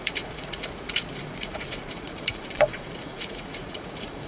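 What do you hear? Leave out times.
Underwater sound picked up by an action camera in its housing on a freedive: scattered sharp clicks and crackles.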